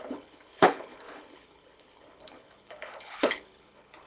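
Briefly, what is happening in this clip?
Metal clicks, clinks and scraping as a hand crimper is handled and squeezed to crimp a lug onto a battery cable, with the tool and terminal knocking on a table.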